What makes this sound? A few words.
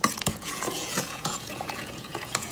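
spoon stirring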